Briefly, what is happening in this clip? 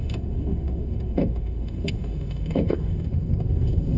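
A BMW driving, heard from inside the cabin: the engine note rises and falls several times as the car accelerates and changes gear, over a steady low road rumble. Frequent short clicks and rattles run through it.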